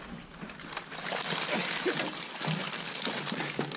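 Water splashing and streaming off a wire fish basket full of live crappie as it is hauled up out of the water, growing louder about a second in, with scattered clicks and slaps.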